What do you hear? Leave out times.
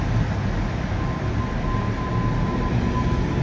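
Twin-engine Boeing 777-200ER airliner passing overhead: a steady low jet rumble.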